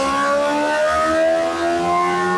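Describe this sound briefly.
Honda CB1000R's inline-four through a full Akrapovic exhaust on a dyno.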